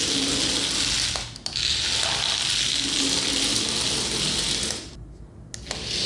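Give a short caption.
Small geared motors of remote-control toy crawlers (a centipede and snakes) running, a steady mechanical gear noise.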